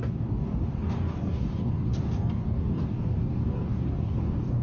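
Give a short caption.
Airbus A350 cabin noise: the steady, dense rumble of the jet engines and the air around the fuselage, with a few light clicks now and then.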